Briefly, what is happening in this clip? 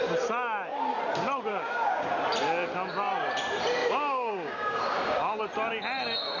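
Basketball game in a gym hall: crowd chatter and shouts.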